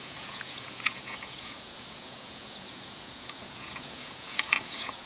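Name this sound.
insect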